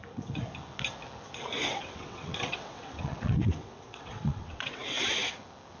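POL fitting of a propane distribution tree being screwed by hand into a propane tank valve: scattered small metallic clicks and scrapes as the threads turn, with a few soft knocks and a brief rushing noise about five seconds in.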